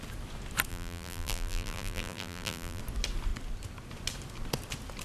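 A horse's hooves on gravelly dirt at a walk: irregular sharp clicks and crunches, over a low steady rumble.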